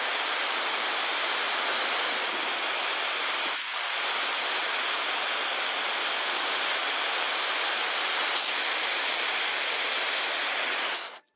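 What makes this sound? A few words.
propane torch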